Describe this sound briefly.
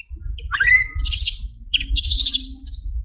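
High-pitched chirping calls in quick runs, with several sharp whistles sliding downward, over an intermittent low rumble.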